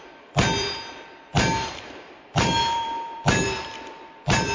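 Five shots from Pietta Great Western single-action revolvers in .38 Special loaded with black powder, fired about a second apart. Each shot is followed by the brief ring of a steel target being hit.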